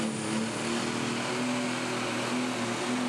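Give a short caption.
Turbocharged diesel engine of a light-limited pro stock pulling tractor running at full throttle under heavy load as it drags the weight-transfer sled. Its pitch wavers up and down.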